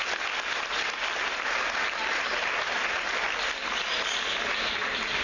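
Basketball spectators applauding: a steady clatter of many hand claps.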